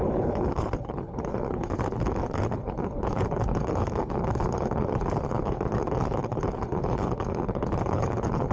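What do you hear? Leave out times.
Wind rushing over the microphone of a handlebar-mounted camera on a moving road bike, with the rumble and irregular jolts of the bike rolling over the tarmac.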